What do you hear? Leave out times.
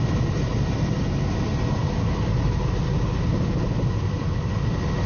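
Helicopter in level flight heard from inside the cabin: a loud, steady rotor and engine din with a thin steady whine above it.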